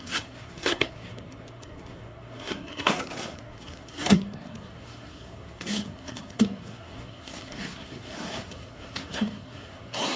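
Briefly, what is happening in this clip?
Scattered clicks and knocks of a leather sneaker being handled on a table.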